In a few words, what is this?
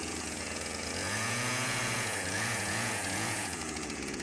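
string trimmer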